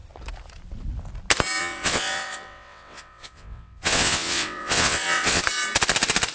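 AR-15-style rifle firing on full auto: a short string of shots about one and a half seconds in, then a long rapid string of shots at several a second from about halfway to near the end. A metallic ringing hangs between the shots.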